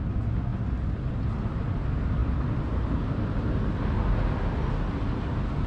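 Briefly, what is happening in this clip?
Steady low rumble of city street traffic.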